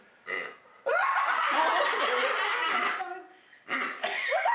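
A group of people laughing together, in two loud spells that start about a second in and again near four seconds, after a short laugh about half a second in.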